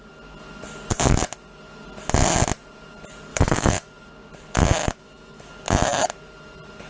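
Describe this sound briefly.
MIG welder laying short stitch welds on a motorcycle's steel headlight bucket.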